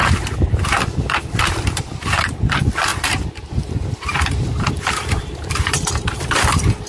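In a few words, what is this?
clattering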